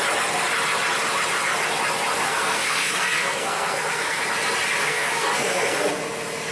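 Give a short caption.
CNC plasma cutting table (MTA FineCut-1530S) cutting steel plate.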